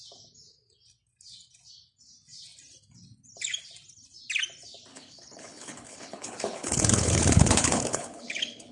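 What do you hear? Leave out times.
Budgerigars chirping and chattering in many quick, short calls, with a few louder rustling bursts.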